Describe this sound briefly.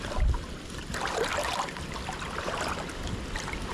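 Gentle river water with the handling noise of a spinning rod and reel as a lure is cast and retrieved.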